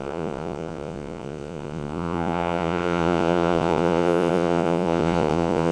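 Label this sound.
car engine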